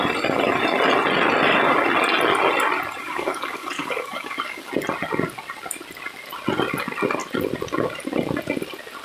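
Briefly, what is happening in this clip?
Heavy monsoon rain pouring down, a dense steady hiss.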